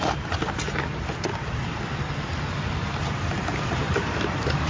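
Steady low rumble and hiss of outdoor background noise, of the kind heard from traffic, with a few light clicks from hands handling small objects near the microphone.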